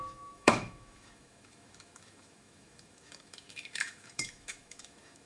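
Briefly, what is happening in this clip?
Kitchenware being handled: two sharp knocks, the first ringing briefly.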